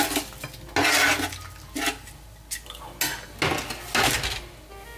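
Metal tongs scraping and clattering against a metal sheet pan and a ceramic plate while roasted potatoes and onions are scooped and dropped onto the plate. There are about seven separate clacks and scrapes, the longest two in the first second and a half.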